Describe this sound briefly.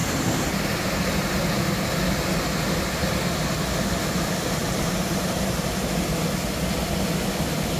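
Small waterfall pouring into a rocky plunge pool, heard up close: a loud, steady rush of falling and churning water. Its tone shifts abruptly a few times.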